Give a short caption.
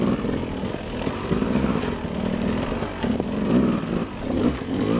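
Dirt bike engine being ridden hard, its revs rising and falling over and over as the throttle is opened and closed.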